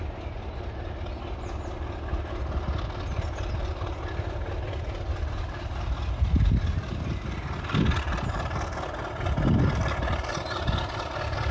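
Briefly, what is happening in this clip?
Diesel locomotive engine working as it approaches hauling coaches.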